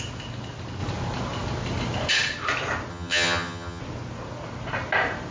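A few sharp clicks and clacks of a Babyliss Pro curling iron being handled as a curl is wound and released, its clamp knocking against the barrel. Three louder clicks come about two, three and four and a half seconds in.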